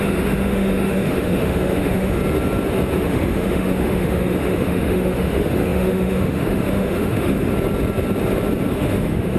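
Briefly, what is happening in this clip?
Snowmobile engine running steadily at cruising speed, heard from on board the sled, over a constant rushing noise. The engine's pitch drifts up and down slightly a few times as the throttle changes.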